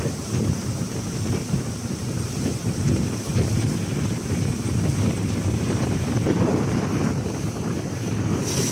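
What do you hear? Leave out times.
Wind buffeting the microphone aboard a small boat under way, a steady low rumble with the wash of water around the boat.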